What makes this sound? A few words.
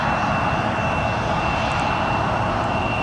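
jet airliner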